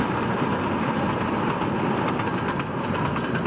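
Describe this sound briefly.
Small narrow-gauge steam train running past close to the track.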